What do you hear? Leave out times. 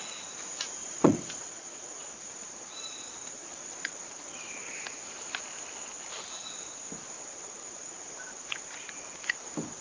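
Steady, high-pitched chorus of rainforest insects, unbroken throughout, with scattered short high chirps and a few sharp knocks.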